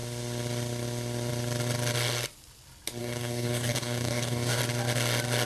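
Metal electrode in a bucket of water acting as a resistive load on household mains, giving a steady electrical buzz with a sizzling hiss as current passes through the water. The buzz cuts off abruptly a little under two and a half seconds in and comes back about half a second later.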